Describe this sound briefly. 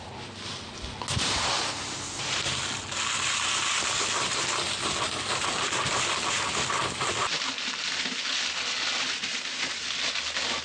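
Gloved hands working electrical cable in a chased-out wall. Irregular clicks and knocks throughout.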